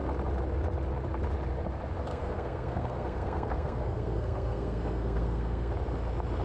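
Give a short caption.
Off-road vehicle driving on a gravel track: steady engine drone under tyre and gravel noise, with wind buffeting the microphone.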